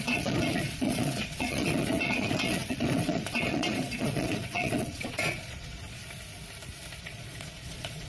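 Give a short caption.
Chopped onions, curry leaves and green chillies sizzling in hot oil in an aluminium pot while a steel ladle stirs and scrapes against the pot.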